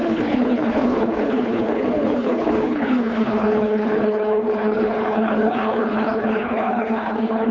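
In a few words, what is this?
race car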